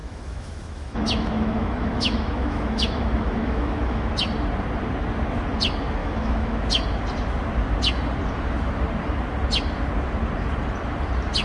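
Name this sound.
cat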